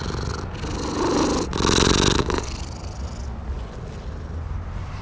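Domestic cat purring steadily while being stroked, growing louder for a second or so about one and a half seconds in.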